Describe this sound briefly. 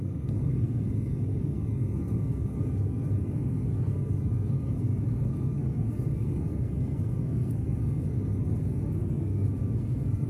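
Airliner cabin noise heard from a passenger seat.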